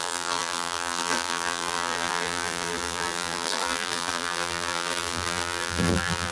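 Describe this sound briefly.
Pumped water gushing steadily over gravel in a homemade five-gallon-bucket highbanker's plastic classifier screen. Now and then stones clatter against the plastic.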